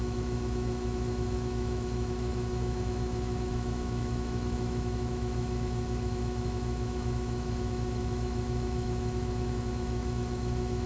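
Steady low electrical hum with a few faint steady tones above it and no other sound: the blank gap between segments of an old video recording.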